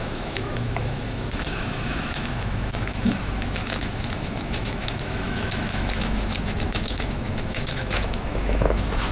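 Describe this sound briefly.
Small scissors cutting open a trading-card booster pack: a run of short, sharp clicks and snips, irregularly spaced.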